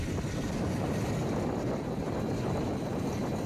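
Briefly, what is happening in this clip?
Loud, steady rumble of wind buffeting the microphone on a moving e-bike, mixed with the noise of street traffic.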